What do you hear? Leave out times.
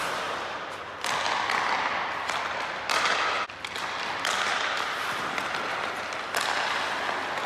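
Ice hockey passing drill: repeated sharp clacks of pucks striking stick blades, with skate blades scraping and carving the ice between them, echoing in a large indoor rink.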